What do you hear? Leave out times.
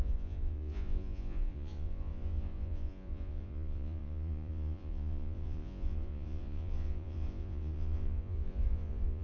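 Interior sound of a Volvo B7TL double-decker bus on the move: its Volvo D7C six-cylinder diesel and drivetrain running in a deep, steady drone. There are a few brief clicks and rattles from the body.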